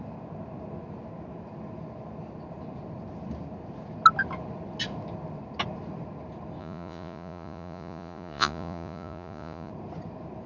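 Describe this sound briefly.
Steady hum inside a high-speed train carriage, with one tone running through it. Several sharp clicks or knocks sound over it.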